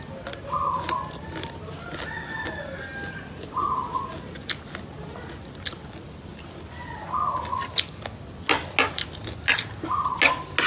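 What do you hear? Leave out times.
Close chewing of dried fish and rice.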